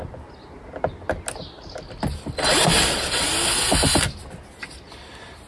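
Cordless drill backing a screw out of a robot mower's plastic chassis. The motor runs in one burst of about a second and a half near the middle, with light clicks of handling before and after.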